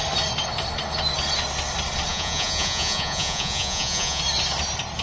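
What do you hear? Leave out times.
Diesel crawler bulldozer running and moving, its engine a steady low drone under the rapid, regular clanking and squealing of its steel tracks.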